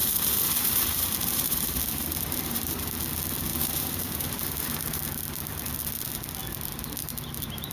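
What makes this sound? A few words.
chemical fire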